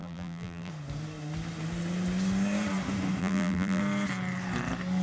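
Off-road rally 4x4 truck's engine running under power, its note rising and growing louder about two seconds in, then held.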